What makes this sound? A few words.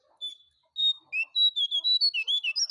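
songbird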